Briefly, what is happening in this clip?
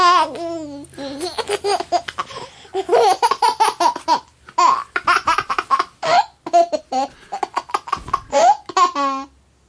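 Fits of high-pitched laughter in quick repeated bursts.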